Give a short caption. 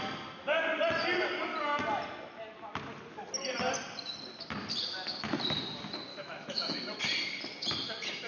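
Basketball game on a gym's hardwood floor: the ball bouncing in repeated sharp thuds, with short high squeaks of sneakers, echoing in the large hall.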